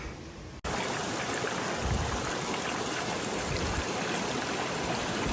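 Shallow creek running over rocks and gravel, a steady even rush of water that starts suddenly about half a second in.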